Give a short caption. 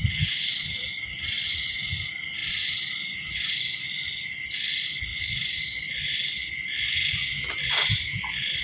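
Night chorus of calling insects.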